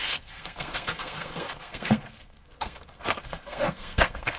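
Cardboard box and polystyrene foam packing scraping and rustling as a welder in its foam end caps and plastic bag is pulled out of the box and set on a wooden workbench, with scattered knocks and a couple of sharper thumps.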